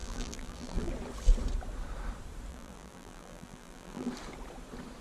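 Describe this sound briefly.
Water sloshing and swishing around waders as an angler wades through a slow river, with a low rumble on the body-worn microphone.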